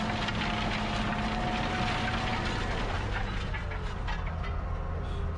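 JCB Fastrac 3220 tractor heard from inside the cab while pulling a harrow fast across ploughed ground. The diesel engine drones steadily over a constant clatter of rattles and knocks, with a higher whine that fades out about halfway through.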